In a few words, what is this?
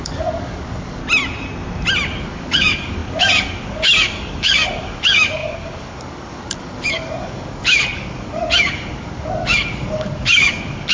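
hawk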